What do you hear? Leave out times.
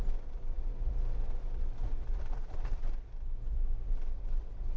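Cab noise of a motorhome driving on a wet road: a steady low rumble of engine and tyres, with occasional creaks and rattles from the vehicle's fittings.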